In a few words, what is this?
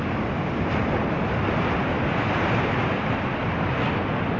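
ocean waves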